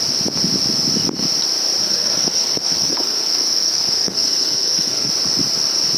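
Steady high-pitched chorus of night crickets, with a few faint soft taps close by.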